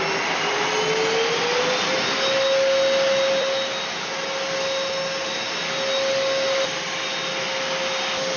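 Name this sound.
vacuum cleaner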